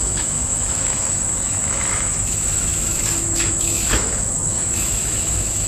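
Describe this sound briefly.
Steady high insect chirr, like crickets.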